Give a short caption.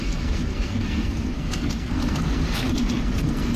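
Mountain bike rolling slowly over a dirt singletrack, picked up through a handlebar-mounted camera: a steady low rumble.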